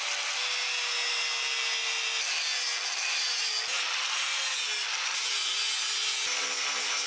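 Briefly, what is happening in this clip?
Angle grinder fitted with a sanding disc grinding into a block of cedar. The motor's whine dips and recovers as the disc bears into the wood.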